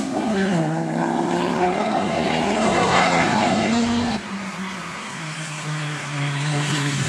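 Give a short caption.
Fiat Coupé 20V Turbo's turbocharged five-cylinder engine accelerating hard, its pitch rising through each gear and dropping sharply at the upshifts. The sound changes abruptly a couple of times where shots are cut together.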